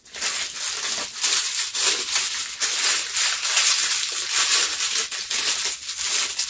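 Plastic packaging crinkling and rustling as it is handled and pulled open, a continuous crackle starting about half a second in.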